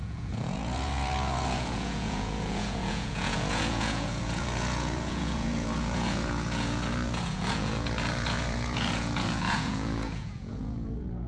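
Off-road racing vehicle's engine revving hard on a takeoff. Its pitch climbs steeply about half a second in, then dips and climbs again three times through the run.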